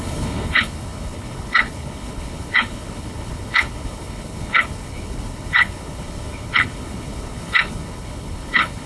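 Analog alarm clock ticking, one short tick each second, nine ticks in all.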